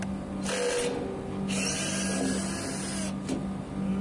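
Cordless drill-driver running in two bursts, a short one about a second in and a longer one of about a second and a half, with a click near the end, over a steady low hum.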